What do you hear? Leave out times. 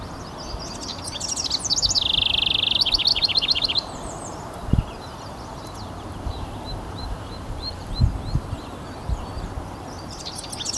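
House wren singing.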